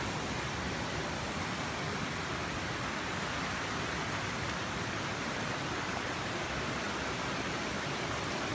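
Steady rushing of falling water from a waterfall: an even, unbroken noise with no change in level.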